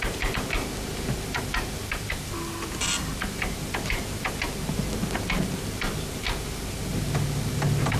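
Keys clicking irregularly on a computer keyboard as spoken words are typed up into a transcript. A low steady hum comes in about seven seconds in.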